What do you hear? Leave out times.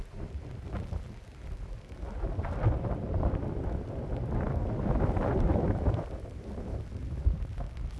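Storm wind buffeting the microphone in gusts, with heavy rain falling.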